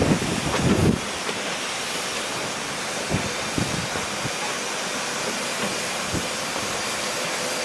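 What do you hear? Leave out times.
Narrow-gauge (760 mm) forest-railway steam locomotive hissing steam.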